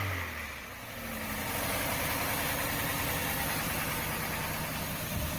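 Chevy 2.2-litre four-cylinder engine from a 1995 Cavalier, newly installed in a Gehl skid steer loader, dropping back from revving and settling into a steady idle about half a second in.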